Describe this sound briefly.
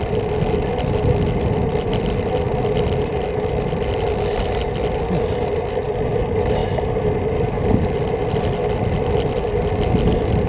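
Steady wind noise buffeting the microphone of a camera riding on a moving road bike.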